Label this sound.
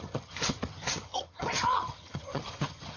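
slap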